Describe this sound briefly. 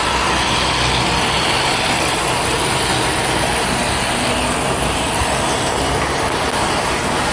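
HO scale Athearn Amtrak diesel locomotives running on the layout track: a steady motor whir and wheel rumble.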